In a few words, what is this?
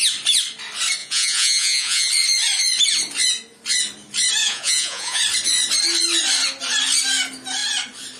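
parrot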